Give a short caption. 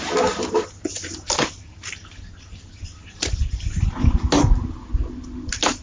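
Glowing putty slime being squeezed and pulled by hand, squelching and letting off several sharp pops as trapped air bursts out.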